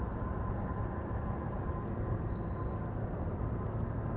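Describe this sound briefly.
Steady industrial din from the Zug Island steel works: a constant low hum and a thin steady high tone under a broad rumble.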